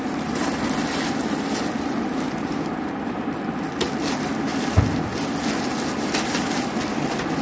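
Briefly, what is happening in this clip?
Plastic wrapping and packaging crinkling and rustling as a steel tasha drum is unwrapped by hand, broken by a few sharp knocks as the drum is handled and set down. A steady hum runs underneath.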